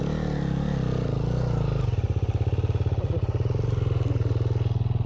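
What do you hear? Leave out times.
Off-road motorcycle engine revving hard under load on a steep climb, its pitch rising and falling with the throttle.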